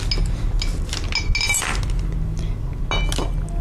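Metal engine parts being handled: an aluminium motorcycle cylinder block set down on a tile floor and a piston picked up, with a few sharp ringing clinks about one and a half seconds in and again about three seconds in.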